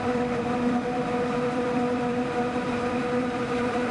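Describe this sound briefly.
Claas Jaguar 960 self-propelled forage harvester chopping standing maize, its engine and chopper running under load with a steady whine over a rough drone.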